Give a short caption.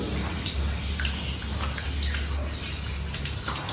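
Water splashing and dripping, irregular and crackly, over a steady low hum.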